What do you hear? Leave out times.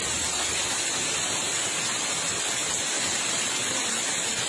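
Floodwater running, a steady rushing noise.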